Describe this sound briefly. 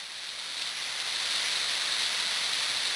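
Rapids of a river in flood, running a meter above normal.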